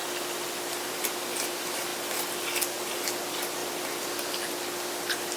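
A cat chewing raw baby bok choy: faint, irregular crisp clicks as it bites the stalks, over a steady hiss and a low hum.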